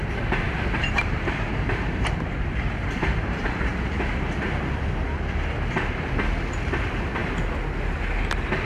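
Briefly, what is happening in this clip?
Railway sound: a steady low rumble with scattered metallic clanks and knocks at irregular moments.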